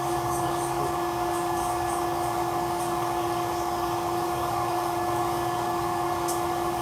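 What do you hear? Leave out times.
A steady mechanical hum holding one constant pitch, with faint short high chirps at intervals.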